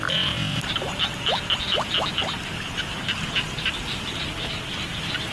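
Frogs calling, a chorus of short high chirps repeating several times a second, with a few short rising whistles in the first half.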